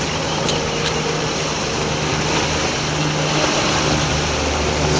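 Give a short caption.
Motorboat engine droning steadily as a cabin fishing boat runs past through choppy water, over wind and water noise.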